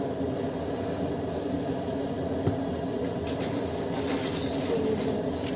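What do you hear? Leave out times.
Steady mechanical hum and whir of a running kitchen appliance.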